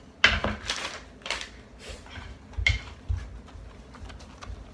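Light knocks and clicks of wooden boards and small parts being handled and set down, a few sharp ones among quieter ticking.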